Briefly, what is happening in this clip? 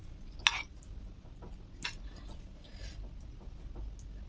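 Cutlery clinking and scraping against a dish.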